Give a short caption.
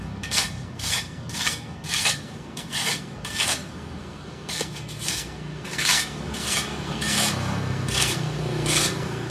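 Broom sweeping dry leaves and litter into a dustpan on bare dirt ground.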